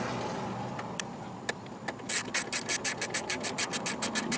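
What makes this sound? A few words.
screwdriver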